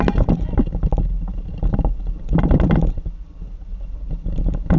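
Hummer H3 driving over a wet, puddled gravel track: a steady low rumble of road noise, broken three times (at the start, about two and a half seconds in, and near the end) by loud bursts of jolting and splashing as the tyres hit puddles and ruts.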